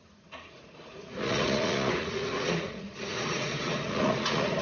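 A desk dragged across a hard floor, its legs scraping with a grinding squeal, starting about one and a half seconds in.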